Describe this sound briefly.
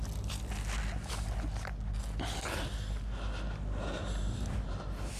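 A shovel blade pushed into mulch and soil around a plant clump, cutting through the roots: scattered scrapes and crunches, over a steady low rumble.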